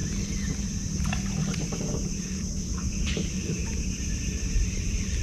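Ryobi Ultra Power 1000 spinning reel being wound in steadily, a low whir with a few light clicks, over a steady high-pitched drone in the background.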